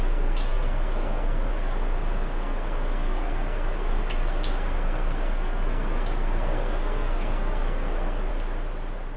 Għar Hasan cave, Ħal Far, Birżebbuġa, Malta - water drops
water drops falling from the rocks in Għar Hasan cave
(SD702, DPA4060)
3 April 2017